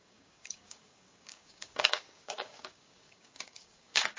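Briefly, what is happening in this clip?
A string of short scrapes and rustles: a small metal spatula scraping pigment off a Faber-Castell Gelato crayon stick, and craft supplies in a plastic tray being handled.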